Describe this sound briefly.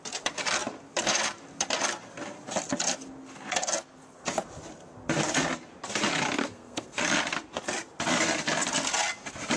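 Snow shovel scraping and knocking on the steps of a stoop as snow is cleared.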